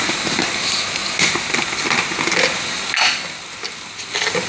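Pot of tomato rice cooking liquid bubbling on the stove, with irregular small pops and clicks and two louder sharp clicks, about a second and a half and three seconds in.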